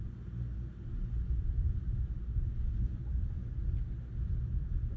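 Wind buffeting a camera microphone: an uneven low rumble that swells and dips.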